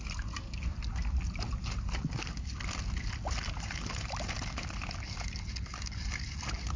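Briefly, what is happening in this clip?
Water sloshing and splashing, with irregular sharp splashes, a few louder ones standing out, over a steady low rumble.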